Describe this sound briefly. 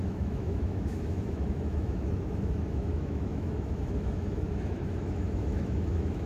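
Long station escalator running, a steady low rumble heard while riding it.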